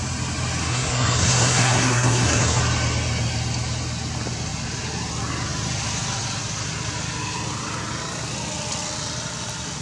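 A motor vehicle's engine passing: a low drone that grows to its loudest about one and a half to two and a half seconds in, then slowly fades away.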